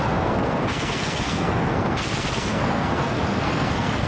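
Ka-52 attack helicopter's side-mounted 30 mm cannon firing in bursts, two of them about a second in and just past two seconds, over loud steady rotor and wind noise.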